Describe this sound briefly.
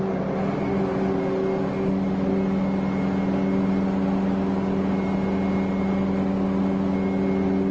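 Bobcat S650 skid-steer loader's diesel engine running steadily with a constant pitch as the machine drives carrying a bin.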